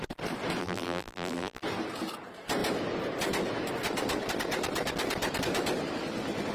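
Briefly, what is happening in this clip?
Heavy celebratory gunfire.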